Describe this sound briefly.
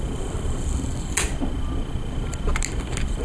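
Clear plastic packaging tray being handled and pried at by hand: scattered sharp plastic clicks and crinkles.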